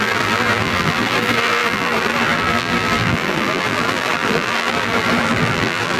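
Diesel engines of Hitachi hydraulic excavators running steadily under load as they dig soil, a loud continuous drone with a steady hum.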